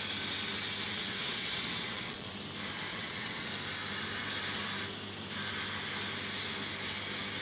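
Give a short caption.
Commercial convection oven's fan running.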